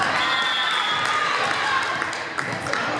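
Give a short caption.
Indoor volleyball play: the ball struck by hands and hitting the hardwood gym floor in sharp smacks, with shouting voices of players and spectators echoing through the hall and a few short high squeaks.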